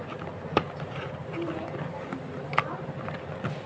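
A small cardboard box being opened by hand: quiet rustling and handling of the card, with two sharp clicks about two seconds apart.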